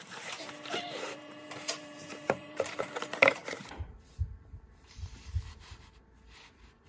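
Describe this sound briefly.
Objects being handled close up: a string of clicks, taps and knocks with some rubbing and scraping, spread over several short edited clips.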